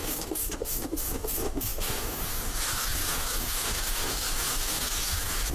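Paper shop towel wiping a grimy wooden workbench: a few short rubbing strokes, then a steady scrubbing hiss that stops suddenly near the end.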